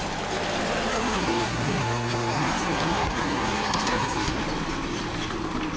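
Tata lorry's diesel engine running with a low, steady hum.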